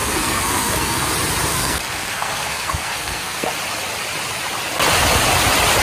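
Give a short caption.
Water falling and splashing at a small waterfall.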